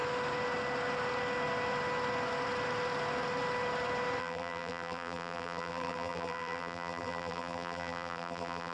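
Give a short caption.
GIDUE MASTER Combat flexographic label press running, with its rewind roll turning: a steady mechanical hum and hiss with a constant whine over it.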